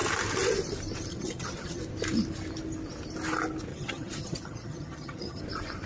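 A few short animal sounds, one after another with gaps between them.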